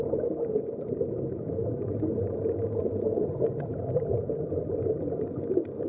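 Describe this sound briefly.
Steady, muffled underwater noise picked up by a submerged camera, with a gurgling of air bubbles.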